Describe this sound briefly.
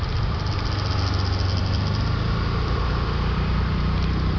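Motorbike engine running steadily while riding along a busy road, mixed with the noise of passing traffic.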